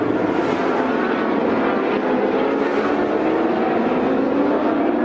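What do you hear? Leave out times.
Racing motorcycle engines.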